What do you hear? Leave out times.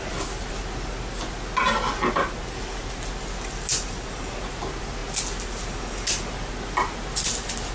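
Chef's knife cutting the tips off garlic cloves on a wooden cutting board.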